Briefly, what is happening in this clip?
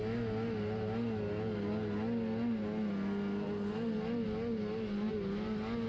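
Two-stroke snowmobile engine revving up, rising in pitch.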